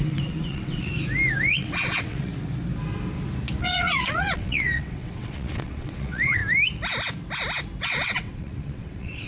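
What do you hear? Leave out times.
Two Indian ringneck parrots (rose-ringed parakeets) calling back and forth, with quick whistled and chirping calls that slide up and down in pitch, broken by clusters of short, harsh screeches.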